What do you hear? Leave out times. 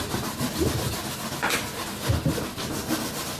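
Vegetables being grated by hand on a metal grater: a continuous rasping scrape, with a few sharp knocks against the board along the way.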